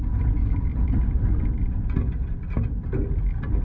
Easton Woods meet Covehithe Beach, Suffolk, UK - fallen tree
tree, slipped off the edge of the cliff above, horizontal on the sand, stripped of its bark by the relentless erosion of the sea, bound by metal chainlink fencing wrenched from its posts on the way down, decorated with dried seaweed, plastic shreds, detritus washed and caught in its tangled roots.
Stereo pair Jez Riley French contact microphones + SoundDevicesMixPre3
England, United Kingdom, 9 May 2022